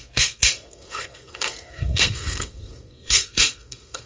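Sharp plastic clicks and clacks from a camouflage toy assault rifle as its mechanism is worked by hand: about seven separate snaps at uneven intervals, some in quick pairs, with a duller handling thump about halfway through.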